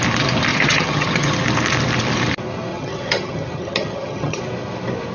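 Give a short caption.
Fried eggs sizzling and crackling in a frying pan.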